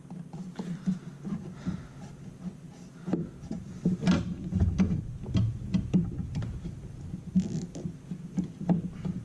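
Hands working a wiper motor into its rubber cowl gasket: irregular knocks, clicks and rubbing of plastic and rubber as the motor is pushed and turned to seat it.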